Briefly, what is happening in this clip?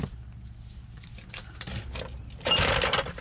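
Metal clinks and rattles of hand tools and a floor jack being handled.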